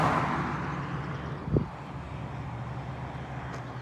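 A car going by on the road, its noise loudest at the start and fading away over the first second and a half, over a steady low engine hum. A single short thump just before two seconds in.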